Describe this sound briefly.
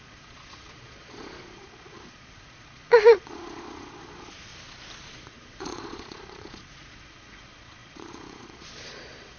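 Ragdoll kitten purring.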